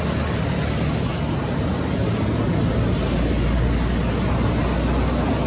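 Steady, loud rumbling noise with an even hiss over it and no separate events; the low rumble swells from about three seconds in.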